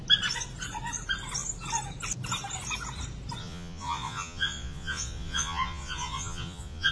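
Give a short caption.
African wild dogs twittering.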